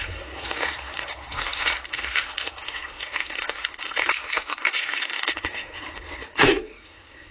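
Paper rustling and crinkling as the pages of a phone's paper manual and a folded card holding a SIM ejector pin are handled, with one sharp knock near the end.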